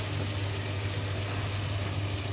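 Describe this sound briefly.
Shrimp in a garlic and herb sauce sizzling steadily in a frying pan on the stove's leftover heat, over a steady low hum, with a few faint clicks.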